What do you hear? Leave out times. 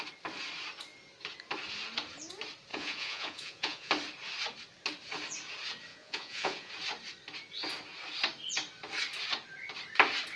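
A hand-held pad rubbing over a wooden tabletop in repeated back-and-forth strokes, each a short scratchy hiss, with occasional sharp clicks.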